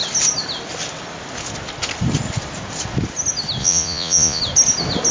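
A songbird repeating a two-note phrase, a high note followed by a lower falling one, about twice a second; it breaks off about half a second in and starts again past the halfway mark. Two brief low muffled bumps of noise come in the middle, the loudest sounds here.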